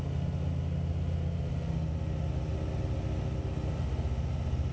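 Savage ultralight taildragger's piston engine and propeller running steadily in flight, heard from inside the cockpit as a loud, even drone; the note changes slightly about two seconds in.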